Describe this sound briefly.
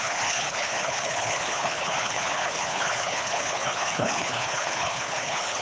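Steady splashing of thin water jets pouring into a live crab holding tank.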